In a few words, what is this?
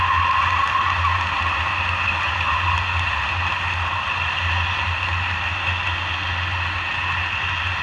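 model train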